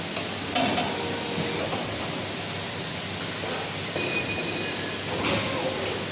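Injection moulding machine running with a steady hum and hiss, broken by three sharp knocks: about half a second in, past the middle, and near the end.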